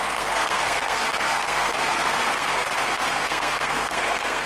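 Audience applauding: a dense, steady patter of many handclaps that begins to thin out near the end.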